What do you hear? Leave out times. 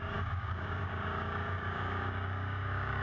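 Onboard sound of a Formula Vee's air-cooled Volkswagen flat-four running hard under load, its pitch climbing steadily.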